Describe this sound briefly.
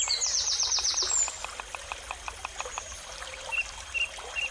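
Several birds chirping and trilling over a faint steady background, with two bursts of rapid high calls and short runs of chirps between them.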